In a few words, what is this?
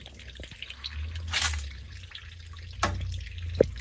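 dripping liquid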